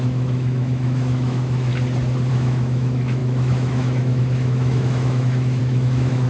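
A steady low mechanical hum, like a motor running, with a couple of faint ticks.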